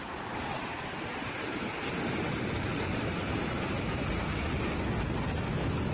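Ocean surf breaking and washing over a rock ledge: a steady roar that grows louder and heavier about two seconds in as a wave surges over the rocks.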